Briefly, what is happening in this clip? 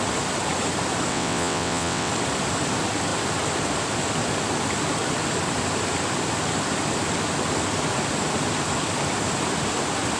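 River water rushing steadily over rocks and shallow rapids, an even rush of noise.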